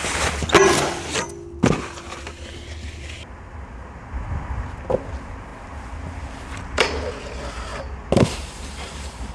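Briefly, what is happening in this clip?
Snowskates on rails and snow: several long sliding, scraping stretches that fade out, with sharp loud clacks of the board hitting rails and landing, about eight in all.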